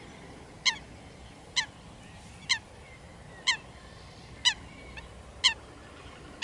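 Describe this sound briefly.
A bird calling over and over.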